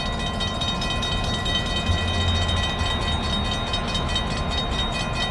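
EMD GP9 locomotive's 16-cylinder 567 two-stroke diesel running at low throttle as it moves slowly with a string of tank and hopper cars: a steady low rumble with a faint steady whine above it.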